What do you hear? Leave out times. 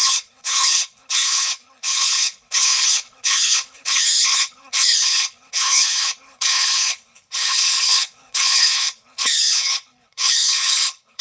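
White cockatoo calling loudly over and over.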